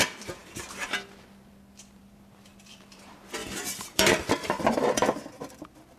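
A formed sheet-steel patch panel scraping and clanking against the steel jaws of a hand bending brake as it is slid into the clamp. It comes in two bursts, a short one at the start and a longer one about three and a half seconds in.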